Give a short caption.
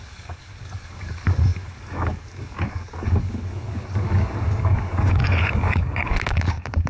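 Choppy water splashing and slapping against a plastic sea kayak's hull, with wind buffeting the deck-mounted microphone as a low rumble and irregular sharp splashes and knocks.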